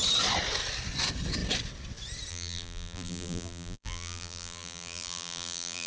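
Wind rumbling on the microphone with the rising and falling whine of a distant electric RC buggy's motor. After a cut about three and a half seconds in, the wind is lighter and birds chirp.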